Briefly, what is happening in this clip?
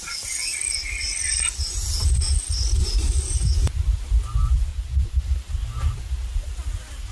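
Insects chirping in an even pulsed trill over a thin high whine.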